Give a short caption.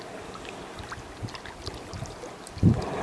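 Water lapping and trickling against a kayak hull, with occasional low knocks.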